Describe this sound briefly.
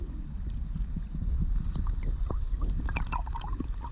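Stream water splashing and gurgling around a camera held at the surface.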